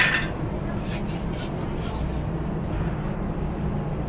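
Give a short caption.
Hacksaw cutting PVC pipe.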